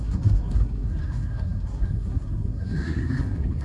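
Steady low rumble of a shuttle minibus running along a road, heard from inside the passenger cabin.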